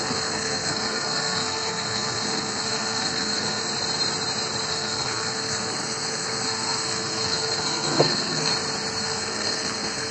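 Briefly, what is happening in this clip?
Steady high hiss with a low steady hum from TIG welding equipment, unchanged throughout.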